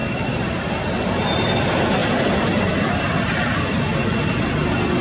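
Steady outdoor background rumble and hiss, slowly growing louder, with two thin steady high-pitched tones running over it.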